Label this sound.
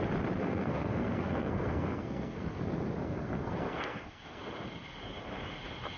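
wind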